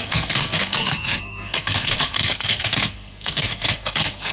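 Typewriter keys clacking rapidly, several strokes a second. A brief ringing tone sounds about a second in, and the typing pauses briefly near three seconds.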